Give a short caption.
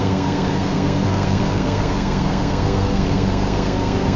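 Instrumental black metal: a dense, steady wall of heavily distorted guitar chords held over a thick hiss, with no vocals.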